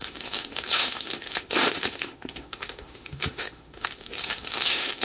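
Foil trading-card pack wrappers, Topps Fire baseball packs, crinkling as they are torn open by hand, in irregular crackles with louder bursts about a second in, near two seconds and near the end.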